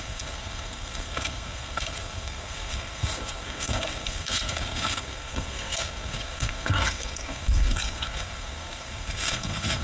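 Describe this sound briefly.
Irregular clicks, taps and light clatter of an Acer Aspire V3-771G laptop's plastic case, cables and small parts being handled during disassembly, a few knocks much louder than the rest.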